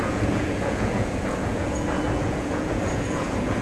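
Train station ambience: a steady low rumble with no distinct events.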